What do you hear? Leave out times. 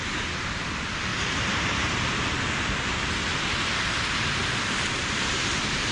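Steady rushing noise of wind and surf, with wind rumbling on the microphone.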